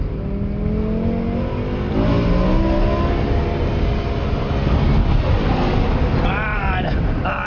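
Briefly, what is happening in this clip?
A BMW M6's naturally aspirated V10 under hard acceleration, heard from inside the cabin.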